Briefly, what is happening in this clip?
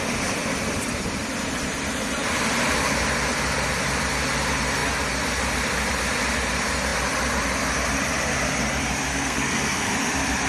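Large Watergen atmospheric water generator running.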